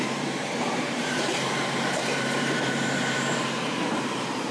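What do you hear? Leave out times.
Diesel engine of a KiHa 40 railcar running under the floor, heard from the seat above it, with the wheels clicking over rail joints.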